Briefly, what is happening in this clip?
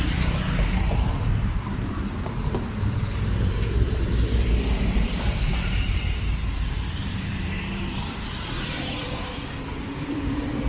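Road traffic passing close by: cars, a pickup and motorcycles driving past one after another, engines running and tyres swishing on the road, each pass swelling and fading.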